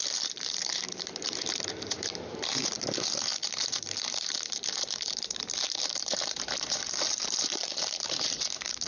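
Clear plastic wrapper of a trading-card pack crinkling and tearing as it is pulled open by hand, a dense crackle of plastic that stops near the end as the cards come out.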